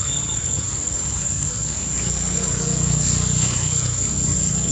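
A steady high-pitched insect drone with a low rumble underneath that grows a little louder about halfway through.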